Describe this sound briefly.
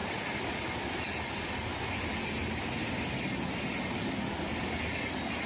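Express train approaching and running through a station at speed.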